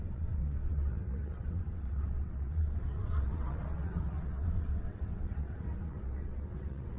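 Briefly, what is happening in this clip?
Car cabin road noise.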